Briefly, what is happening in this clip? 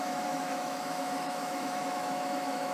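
CNC mill's end mill cutting an aluminium block under flood coolant, giving a loud steady pitched singing tone.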